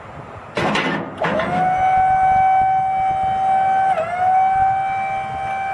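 A diesel truck engine, the GMC T6500's Caterpillar 3116 six-cylinder, cranking briefly about half a second in and catching. After that a steady high whine holds, dipping briefly in pitch near the middle.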